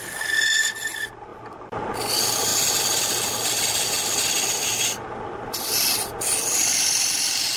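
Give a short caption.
A turning gouge cutting into spinning wood on a lathe, a steady scraping hiss with a thin whistle in it, broken by several brief gaps as the cut stops and starts.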